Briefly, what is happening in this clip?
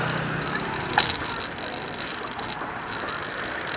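Street traffic: motorcycles and cars running past in a steady wash of engine and road noise.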